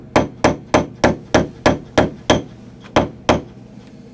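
Tack hammer driving a brad through upholstery fabric into a chair's wooden arm frame: about eleven quick, sharp strikes at roughly three a second, with a short pause before the last two, stopping about three and a half seconds in.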